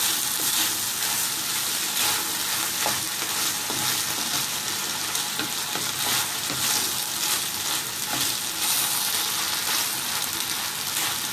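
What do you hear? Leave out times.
Nasi goreng (fried rice with diced meats and peppers) sizzling steadily in a frying pan while a wooden spatula stirs and scrapes it, with frequent small clicks of the utensil against the pan.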